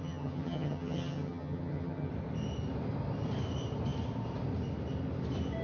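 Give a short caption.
Cabin of a moving MAN A22 Euro 5 single-deck city bus: steady drone of its rear-mounted six-cylinder diesel engine together with road noise, and scattered rattles and clicks from the interior fittings.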